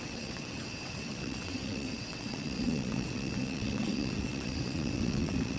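Distant thunder rumbling low, swelling and fading, after a lightning flash. Under it runs a steady high trilling of night insects.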